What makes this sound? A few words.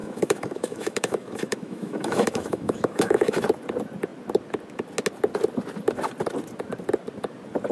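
stylus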